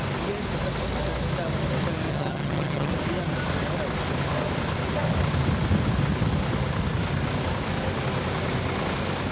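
Steady outdoor background rumble with faint, indistinct voices.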